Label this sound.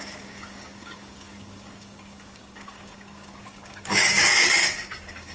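fog machine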